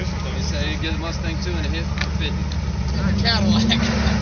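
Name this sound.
car engine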